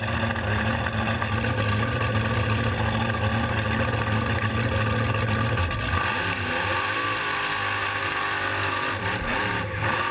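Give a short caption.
Supercharged alcohol-burning 540ci engine of a flatbottom drag boat running at low speed, heard from on board.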